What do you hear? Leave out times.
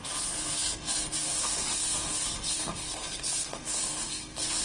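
Hands rubbing and sliding over a folded cardstock card, pressing it flat and turning it over, an uneven rustle with light taps. A few faint ticks come first.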